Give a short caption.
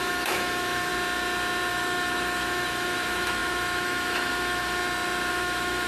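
Associated Pacific die-cutting press running with a steady hum.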